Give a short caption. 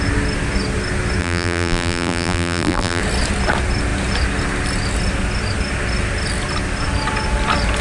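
Crickets chirping steadily in a regular high-pitched pulse over a low background hiss.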